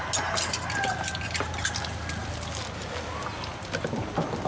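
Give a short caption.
Irregular light clicks and knocks.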